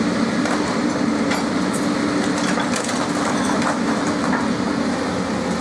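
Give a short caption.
A steady, even engine drone that holds unchanged throughout, with a few faint clicks and knocks over it.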